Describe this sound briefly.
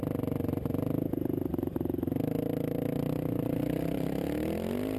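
Dirt bike engine heard close-up from the moving bike, revving up and dropping back over and over as the rider works the throttle and gears, with a couple of brief easings-off.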